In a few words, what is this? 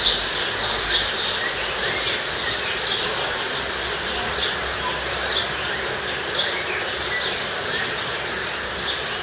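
animal chirps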